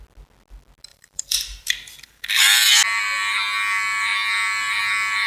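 A few sharp clicks of handling, then a barber's electric clipper switches on about two and a half seconds in and runs with a steady hum.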